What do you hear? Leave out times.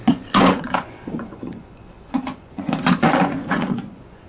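Irregular wooden knocks and clatter in several loud clusters.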